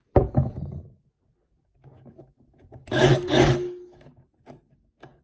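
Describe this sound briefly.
Handling noises from cordless power tools being picked up and set down.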